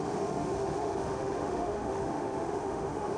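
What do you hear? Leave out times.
Cabin noise of a Siemens C651 metro train under way.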